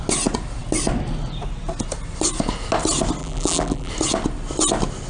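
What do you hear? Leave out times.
Hand-pump oil extractor being pumped.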